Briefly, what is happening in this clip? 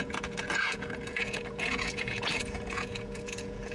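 Scattered clicks, knocks and rustles of hands working circuit boards and ribbon cables out of a plastic instrument case, with a few sharper knocks among them. A faint steady hum runs underneath.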